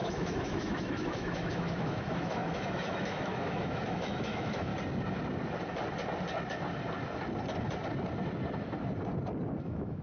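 A GWR steam tank locomotive and its train of coaches passing close by at speed: a steady loud rumble of the train with repeated sharp clicks of the wheels over the rail joints, fading near the end as the last coach goes by.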